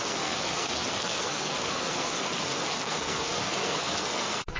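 Steady rain falling, an even hiss that cuts off abruptly about four and a half seconds in.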